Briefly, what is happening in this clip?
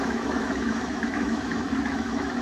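Cadence electric desk fan running steadily with a non-original propeller fitted: an even whir of air over a low motor hum.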